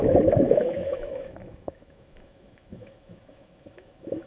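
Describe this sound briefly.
A diver's breathing regulator heard underwater.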